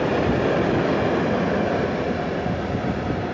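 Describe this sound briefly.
Freight train of tank wagons rolling past at close range.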